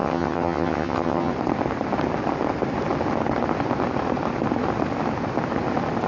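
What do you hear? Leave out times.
Heavy rain falling steadily on a nylon tent fly, a continuous hiss made of many separate drop hits.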